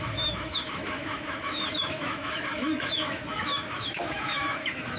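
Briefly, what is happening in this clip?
Birds chirping in short repeated notes, with scattered light clicks and splashes of hands washing fish pieces in a steel bowl of water, over a faint steady hum.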